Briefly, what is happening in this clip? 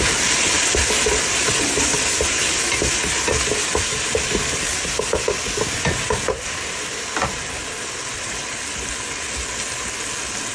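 Chopped tomato, onion and spices sizzling as they fry in a stainless steel pot.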